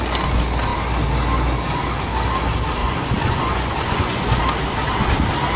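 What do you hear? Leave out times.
Riding a 1974 Marchisio two-seat chairlift: a steady low hum from the moving line, with wind on the microphone and a few short thumps.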